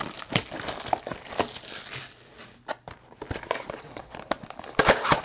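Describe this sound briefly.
Hands tearing open and crinkling trading-card pack wrappers and handling cardboard card boxes: an irregular run of rustles, crackles and sharp clicks, with brief humming in between.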